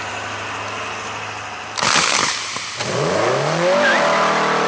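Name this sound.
race car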